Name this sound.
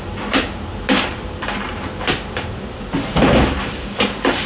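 test probes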